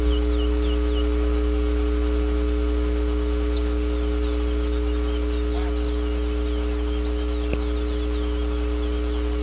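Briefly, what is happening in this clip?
A steady electrical hum with several constant tones throughout. Faint, short high chirps from caged towa towa finches sound a few times on top of it.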